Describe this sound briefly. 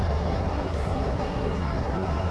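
Steady low rumble of a Metrolink commuter train at the station.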